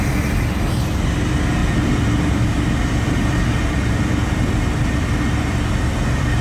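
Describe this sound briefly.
Steady low rumble and hum of the car ferry Calanthe Okushiri's engines heard on board, with a hiss of wind and water above it that fades in and out several times.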